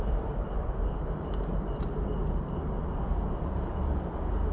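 Night insects chirring steadily in several high, even tones, over a low rumble.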